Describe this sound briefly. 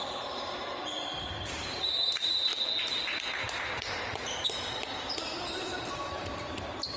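Handball game in a large, echoing sports hall: players' shouts and calls, the ball bouncing on the court, and three short, high referee's whistle blasts.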